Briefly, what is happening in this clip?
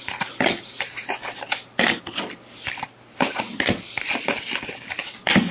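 Baseball trading cards being flipped through and slid off a stack by hand: a run of faint, irregular flicks, slides and taps of card on card.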